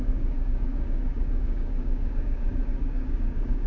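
A car's engine idling, heard from inside the cabin as a steady low rumble with a faint hum.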